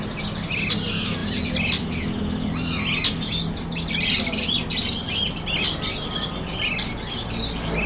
Sec., Bade Rd., Songshan Dist. - Bird Shop
Bird Shop, Traffic Sound
Zoom H2n MS + XY
23 September 2014, 12:50